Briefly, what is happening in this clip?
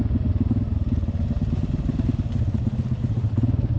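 Trail motorcycle engine running at low, steady throttle over a rough dirt track.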